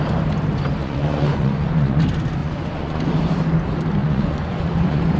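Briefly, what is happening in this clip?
Wind on the microphone and water around the hulls of a Hobie 16 catamaran, over a steady low hum.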